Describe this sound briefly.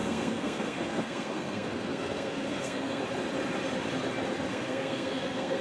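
Freight train's tank cars and gondolas rolling past at close range: a steady, loud rumble and clatter of steel wheels on rail.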